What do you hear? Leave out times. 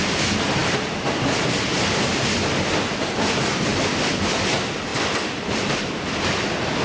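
Alstom R160A-2 subway train pulling out of the station. Its propulsion sends out a few steady tones that step up in pitch as it starts to accelerate.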